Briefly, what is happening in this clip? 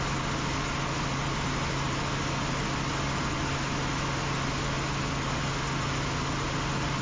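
Helicopter running steadily in flight: a constant engine and rotor noise with a strong, even low hum, unchanging throughout.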